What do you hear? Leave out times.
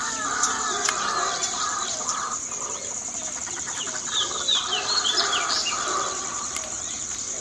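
Birds calling over a steady high-pitched insect drone: many quick, high, falling chirps, and three bouts of lower, repeated notes.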